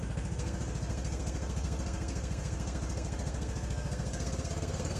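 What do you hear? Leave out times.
John Deere LA105 lawn tractor's Briggs & Stratton single-cylinder engine running on a newly fitted ignition coil.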